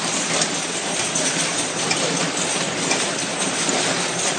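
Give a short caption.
Automatic cartoning machine running at speed: a steady mechanical clatter of many quick clicks and knocks from its conveyor and carton-handling mechanism.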